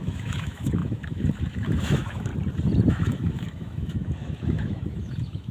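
Wind buffeting the microphone in irregular low gusts, over water sloshing and splashing as people wade through shallow water dragging a fishing net.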